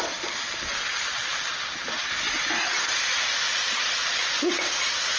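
Grouper filet sizzling in butter in a hot cast iron pan, with a few light scrapes and taps of a metal fork against the pan as the fish is flipped.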